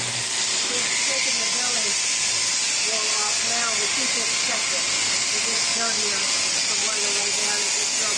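Electric sheep-shearing handpiece running steadily, a constant high hiss with a thin steady hum under it.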